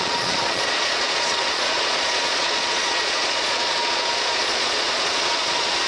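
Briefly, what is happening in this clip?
Steady rushing noise of fire engines running.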